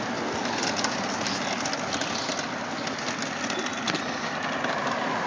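Battery-powered children's ride-on quad driving along a concrete sidewalk: a steady rolling noise from its hard plastic wheels and small electric motor, with scattered small clicks.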